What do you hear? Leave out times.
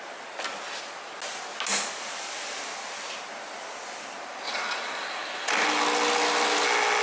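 A Breville Bambino espresso machine's pump running as it pulls an espresso shot.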